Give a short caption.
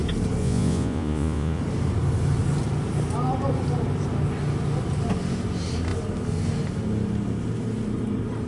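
Renault Trucks T 460's 11-litre six-cylinder diesel heard from inside the cab, running steadily as the truck pulls away and drives.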